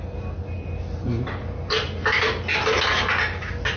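Socket ratchet and bolt clicking and clinking against the steel frame cross member while a frame-stand bolt is threaded in, with a cluster of sharp metallic clicks in the second half.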